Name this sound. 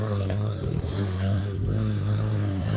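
motorcycle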